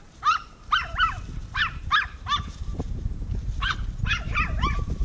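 A cat meowing insistently: about a dozen short, rising-and-falling meows in two quick runs with a pause of about a second between them. A low wind rumble on the microphone builds from about half a second in.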